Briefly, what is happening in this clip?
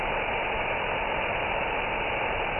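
Cascata delle Marmore waterfall: water rushing and pouring steadily.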